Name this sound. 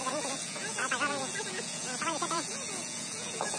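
voices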